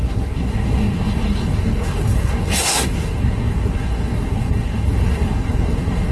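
Low steady hum of a car idling, heard inside the cabin, with one short, hissy sneeze from a Shih Tzu about two and a half seconds in.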